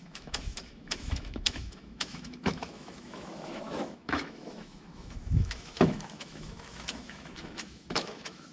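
Irregular clicks and knocks, with a few heavier low thumps about five and a half seconds in.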